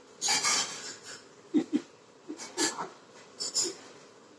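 A person's breath in two short huffs, then about five brief, low voiced sounds in the second half.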